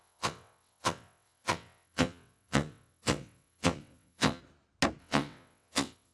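Hammer driving ring shank nails into wooden siding boards: about thirteen sharp, even blows, roughly two a second.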